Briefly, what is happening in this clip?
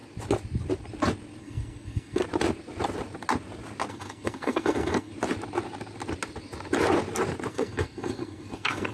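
Irregular clicks, knocks and rustling as a suitcase and its zipper are handled and worked during a zipper repair, with a couple of longer scraping rustles from the zipper and lining.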